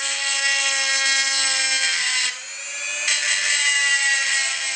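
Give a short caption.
Handheld rotary tool with a sanding drum grinding rust off a steel bayonet scabbard.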